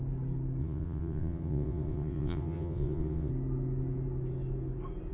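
A ship's horn sounding one long, low, steady blast that stops about four and a half seconds in.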